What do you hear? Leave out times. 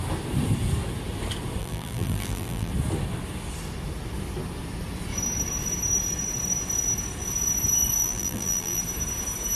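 Steam-hauled railway coaches rolling past along a station platform, with a low rumble of wheels on the track.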